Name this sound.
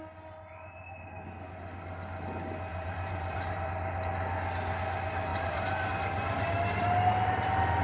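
train horn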